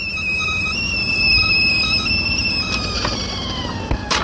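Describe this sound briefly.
Stovetop whistling kettle whistling at the boil on a portable butane camp stove, a steady high whistle.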